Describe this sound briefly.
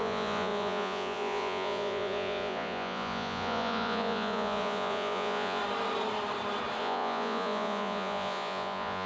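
Several racing kart engines buzzing at high revs, their notes overlapping, the pitch dropping again and again as the karts slow for corners and climbing as they pull away.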